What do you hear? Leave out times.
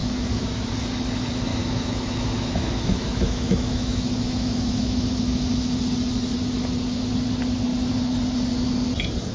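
Compressed air hissing through an air hose and chuck into a low semi-truck tire being inflated, over a steady machine hum.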